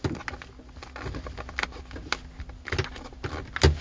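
Handling noise: scattered light clicks and taps, with a few soft knocks, the loudest near the end.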